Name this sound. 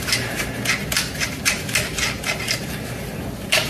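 hand tools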